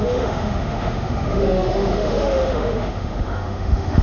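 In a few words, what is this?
engine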